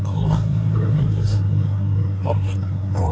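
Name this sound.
car engine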